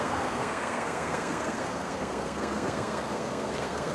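Steady wind on the microphone over water lapping against the side of an inflatable dinghy.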